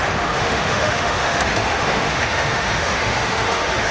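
HO-scale stainless-steel streamlined passenger cars rolling past on model track, a steady even rushing noise with no distinct clicks.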